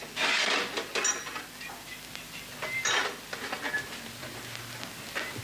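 Glassware and bottles clinking and clattering, in a few sudden bursts: one at the start, two more around half a second in, and another about three seconds in.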